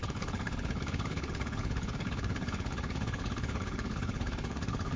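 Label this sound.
boat engine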